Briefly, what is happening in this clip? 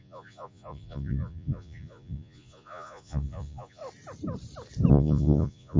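Francolin (teetar) chicks peeping.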